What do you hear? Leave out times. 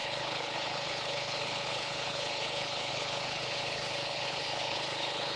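Pressure washer running steadily, its water jet spraying and hissing as it rinses soap foam off a car.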